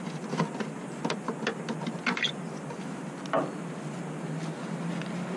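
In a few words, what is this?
taillight housing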